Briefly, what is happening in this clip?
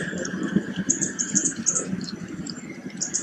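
A macaque eating a ripe mango: faint wet smacks and clicks of chewing and biting, coming in short irregular clusters.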